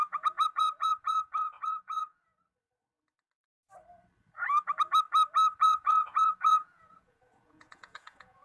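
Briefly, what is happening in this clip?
Female zebra dove (perkutut) calling to a male with a staccato cooing call.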